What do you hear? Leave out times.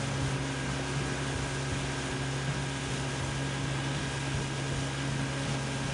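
Motorboat engine running steadily, a constant hum over an even hiss.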